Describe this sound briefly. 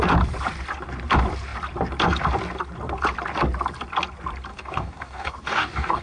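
Water splashing and rushing against a sailboat's hull as it sails, with wind rumbling on the microphone.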